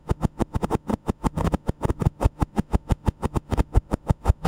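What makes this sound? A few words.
tractor mower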